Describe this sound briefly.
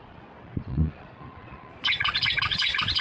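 Common bulbul calls.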